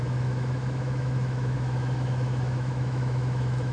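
A 2003 Mustang Cobra SVT's supercharged 4.6-litre V8 idling, a steady low drone heard inside the cabin.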